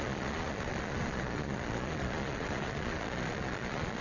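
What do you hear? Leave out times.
Steady rushing of a mountain stream over rocks.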